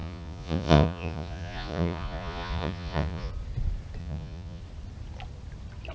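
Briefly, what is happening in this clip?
Knocks and clunks of a paddle being handled against a canoe's hull.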